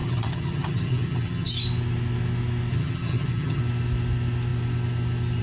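A steady low mechanical hum throughout, with two short high-pitched bird chirps, one about one and a half seconds in and one near the end.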